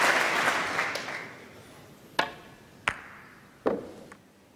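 Audience applause dying away, followed by four sharp single clicks spaced about three-quarters of a second to a second apart.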